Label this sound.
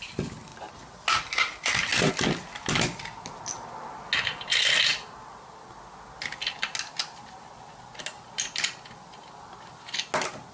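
plastic parts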